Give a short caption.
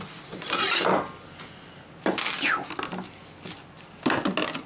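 Plastic cling film crinkling and rustling as it is pulled off its roll and wrapped tightly around a seasoned pork roast on a wooden board. A few sharp knocks and clinks come from the roll and items on the board.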